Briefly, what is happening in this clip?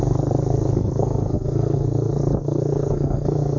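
Small motorcycle engine running under way, loud and steady.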